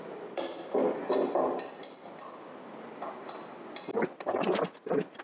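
Small metal clinks and knocks as an Allen key is worked against the aluminium T-slot bed and steel frame of a CNC 3018 mill kit, to loosen the bed's bolts and pull it straight: a cluster of taps about a second in and another near the end.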